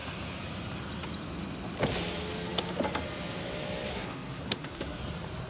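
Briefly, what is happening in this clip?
Steady low hum around a parked car.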